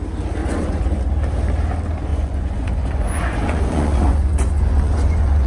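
Off-road vehicle driving on a trail: a steady low engine drone with road noise and a few light knocks.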